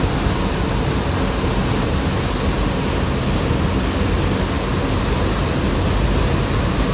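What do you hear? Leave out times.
A ferry's engines running steadily under way, with the rushing, churning water of the propeller wash at the stern.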